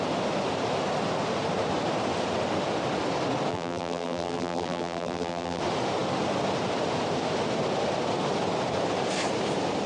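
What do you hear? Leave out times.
Fast-flowing river water rushing over rocks.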